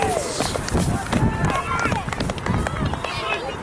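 Several women footballers shouting and cheering at once, overlapping high-pitched calls that begin abruptly, the players celebrating a goal. A low rumble runs underneath.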